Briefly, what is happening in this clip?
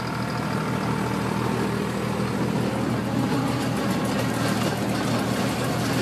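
Fendt 207 V tractor engine running steadily at about 1600 rpm under load, driving a 2 m flail mower whose rotor shreds over the ground with a rushing, rattling noise.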